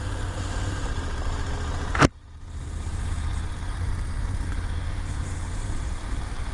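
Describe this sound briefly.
BMW F750GS motorcycle's parallel-twin engine running on a gravel road.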